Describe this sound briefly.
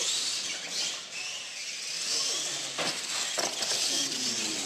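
Radio-controlled monster trucks racing: their motors whine, rising and falling in pitch with the throttle, over the hiss of tyres on the track.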